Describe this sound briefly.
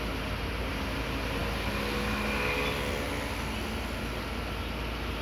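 Ashok Leyland bus engine running steadily at road speed, heard from inside the cabin, with a low drone and road noise. Horns sound over it.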